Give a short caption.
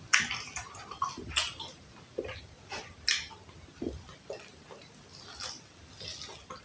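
Roast turkey meat being torn apart by hand and chewed close up, with irregular wet smacks and clicks.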